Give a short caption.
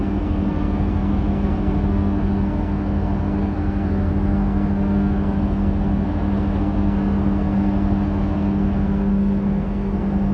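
1250 kVA diesel generator set running steadily under a load test: a loud, even engine drone with a steady hum.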